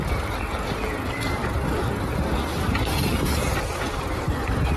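Bicycle rolling along a paved park path: steady tyre and wind rumble with a few light clicks and rattles.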